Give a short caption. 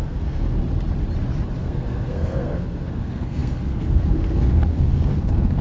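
Car driving through city streets: a steady low rumble of engine and road noise.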